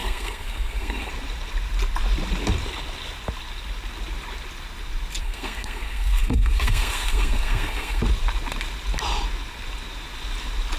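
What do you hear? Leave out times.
Kayak paddle strokes splashing in fast-flowing floodwater, with the rush of the current.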